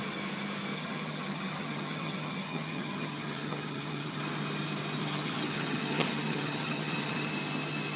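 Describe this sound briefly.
Bosch WFF2000 washing machine spinning up: the drum motor's whine climbs slowly and steadily in pitch over a steady low hum as the drum gathers speed. The load of towels is out of balance.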